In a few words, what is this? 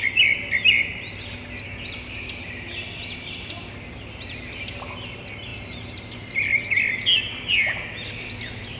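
bird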